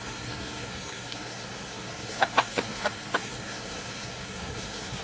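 Chickens pecking at an ear of corn held in the hand, with a quick run of about five sharp beak taps around midway, over steady rain.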